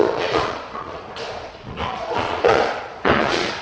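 A Malinois puppy's paws and a man's footsteps on a slippery laminate floor during heeling: a few sudden scuffs and thumps, the clearest about two and a half and three seconds in.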